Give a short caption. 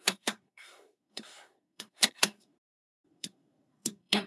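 Small magnetic balls clicking sharply as hand-placed cubes and rows of them snap together, in quick runs of clicks broken by short pauses.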